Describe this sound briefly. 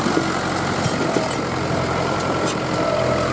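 Diesel engines of a CAT backhoe loader and a Mahindra tractor running. Later the Mahindra tractor pulls a mud-loaded trolley across rough ground, with scattered knocks and rattles.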